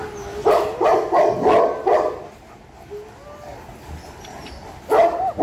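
Dog barking: a quick run of about five loud barks, then two more near the end, with faint whining between them.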